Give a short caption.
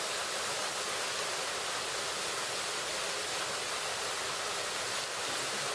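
Storm drain overflowing into a fountain, muddy water gushing out and rushing across a flooded street in a steady loud rush; the drain cannot take the volume of rainwater.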